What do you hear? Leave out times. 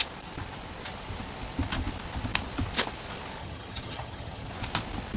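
Small irregular clicks and scratches of a hole being dug out by hand in the center of a sign board.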